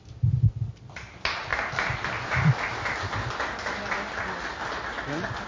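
Audience applauding, starting about a second in and fading slightly near the end, after a couple of low thumps in the opening second.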